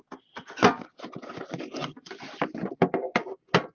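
Plastic shrink wrap crinkling and tearing as it is stripped from a sealed card box, mixed with sharp handling knocks from the box and its metal tin. The loudest knock comes about a second in.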